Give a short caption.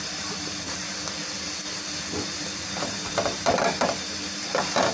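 Whole-wheat paratha frying in ghee on a hot non-stick pan: a steady sizzle.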